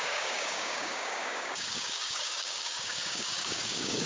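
Little Qualicum River rushing steadily below the bank. After a sudden change under two seconds in, the rush is fainter and low, gusty rumbling of wind on the microphone builds toward the end.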